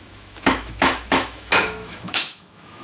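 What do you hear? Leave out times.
A hammer striking thin steel sheet in quick runs of several blows.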